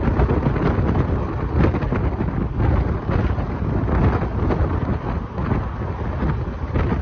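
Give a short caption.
A moving passenger train heard from an open coach window: steady, loud running noise of wheels on the rails, mixed with wind buffeting the microphone.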